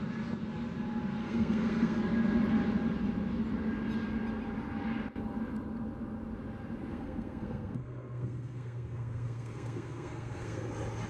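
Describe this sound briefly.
Airbus A320neo jet climbing out after takeoff: loud jet engine noise with a whine that falls slowly in pitch as it passes and moves away.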